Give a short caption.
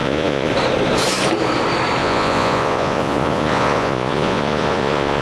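Diesel semi-truck engine idling, heard from outside the cab.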